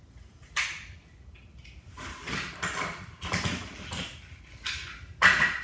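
Irregular knocks, clatters and rustling, with a sharp clack about half a second in and the loudest knock near the end.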